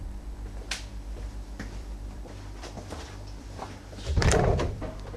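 A refrigerator door being pulled open: a short, muffled rush of sound about four seconds in, with faint clicks before and after.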